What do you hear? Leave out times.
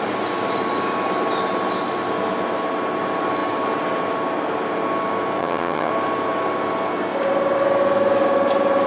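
Keihan 5000-series electric train standing at the platform, its onboard equipment humming steadily.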